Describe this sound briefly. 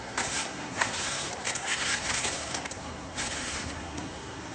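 Disposable aluminium foil tray scraping across the brick floor of a wood-fired oven as it is pushed along with a long metal rod, in several short scraping strokes over a steady low hum.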